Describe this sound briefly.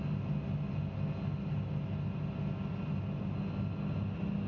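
Ferry engines droning steadily, heard from inside the passenger cabin.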